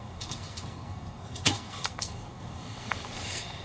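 Handling of an ice-fishing rod, inline reel and line: a few sharp clicks and taps, the loudest about one and a half seconds in, over a steady low hum.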